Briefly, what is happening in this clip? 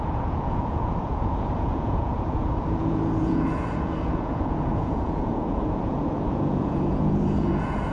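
BMW F80 M3's twin-turbo inline-six running through its M Performance titanium exhaust on the move, under heavy wind and road noise.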